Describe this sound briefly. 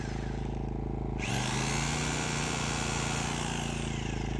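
Corded Milwaukee heavy-duty hammer drill run in five bursts, each spinning up with a rising whine and winding down. It is powered by a Maxpeedingrods MXR 3500 inverter generator, whose engine runs steadily underneath with very little rev fluctuation under the roughly 1 kW load.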